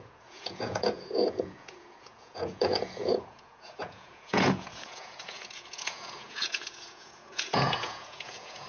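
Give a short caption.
Irregular clicks, knocks and rubbing from a gloved hand working against a porcelain toilet tank and its braided steel supply line, with a few sharper knocks among them.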